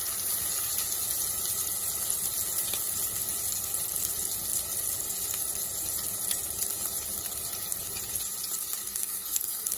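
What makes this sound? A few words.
frying food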